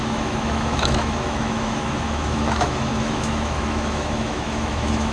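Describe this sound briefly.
Steady low mechanical hum.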